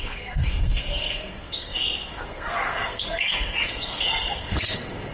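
Red-whiskered bulbuls chirping with many short, quick notes. A low bump comes about half a second in and a sharp click near the end.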